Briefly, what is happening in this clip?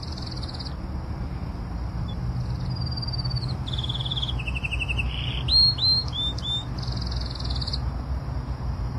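A songbird singing a long, varied phrase of whistled notes, trills and quick rising notes.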